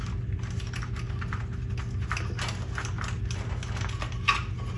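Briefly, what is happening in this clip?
Scattered light clicks and taps of a ribbon-cable connector and wiring being handled and pushed onto a freeze dryer's relay board, over a steady low hum.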